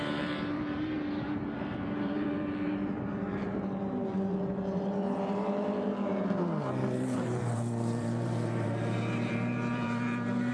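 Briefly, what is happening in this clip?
Racing car engines running hard at high revs.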